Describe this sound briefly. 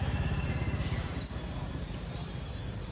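A motor vehicle passes.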